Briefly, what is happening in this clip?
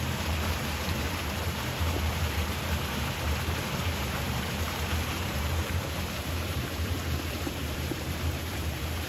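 Shallow stream running fast over stones in a narrow grassy channel: a steady, unbroken rush of water.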